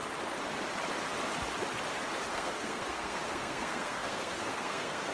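Shallow river rushing over rocks: a steady, even rush of running water.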